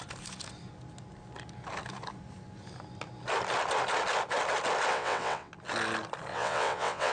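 Paintballs rattling hard inside a plastic paintball loader fitted with an HK Army Epic Speedfeed, shaken upside down, with a brief pause about two-thirds through. Some balls work loose past the speedfeed when the loader is inverted.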